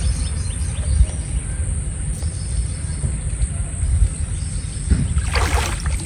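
Water splashing briefly about five and a half seconds in as a man wading waist-deep in a pond works a fishing net, with a smaller splash just after, over a low steady rumble of outdoor noise.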